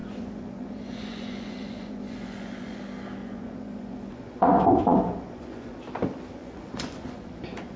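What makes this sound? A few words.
door knock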